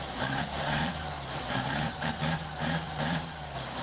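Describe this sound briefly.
Ford 5000 tractor engine running, revved up and let back down to idle several times.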